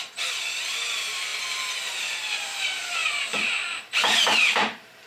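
BLACK+DECKER 20V MAX cordless drill/driver (LDX120C) driving a self-tapping Phillips screw into wood at a low torque setting. The motor whines steadily and its pitch falls slowly as the screw sinks in. A few short, louder bursts follow about two-thirds of the way through, and another starts near the end.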